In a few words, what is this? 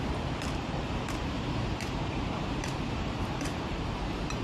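clicks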